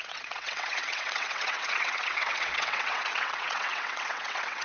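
Audience applauding: a dense patter of many hands clapping that builds up and eases off a little toward the end.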